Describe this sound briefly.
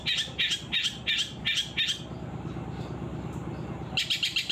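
Long-tailed shrike (cendet) singing loud, fast runs of sparrow-like chirps, imitating Eurasian tree sparrow calls.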